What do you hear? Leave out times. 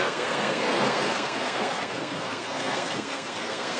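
Water and wind noise around a slowly moving boat, with wind on the microphone.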